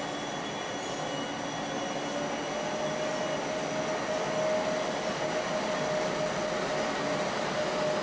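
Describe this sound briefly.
ÖBB passenger train of Intercity coaches running past close by.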